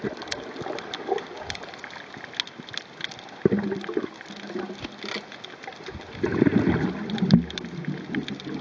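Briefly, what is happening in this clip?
Underwater sound picked up by a submerged camera.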